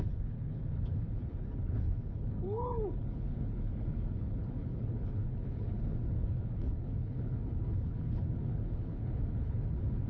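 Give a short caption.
Lexus RX400h hybrid SUV heard from inside the cabin, accelerating.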